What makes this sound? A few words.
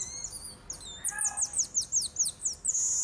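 marmoset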